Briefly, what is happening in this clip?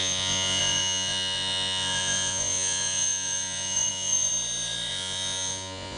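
Small 3600 RPM bench grinder running steadily while the steel edge of an adze is held against its fine deburring wheel.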